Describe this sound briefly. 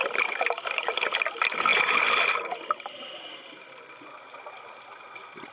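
Scuba diver breathing through a regulator underwater.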